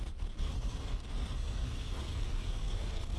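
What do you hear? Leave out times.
BMT BU elevated gate car running along elevated track: a loud, steady rumble of wheels and running gear.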